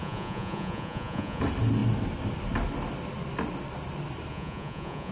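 Steady background hiss of room noise, with three brief clicks about one, two and three seconds in.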